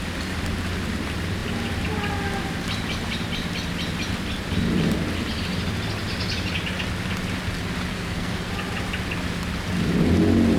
Walking Festival of Sound
13 October 2019
Abandoned playground. Water dripping from slide.